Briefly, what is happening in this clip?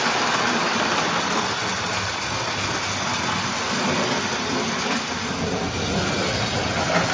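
Tri-ang/Hornby OO-gauge A3 'Flying Scotsman' model locomotive running on the track, pulling its coaches.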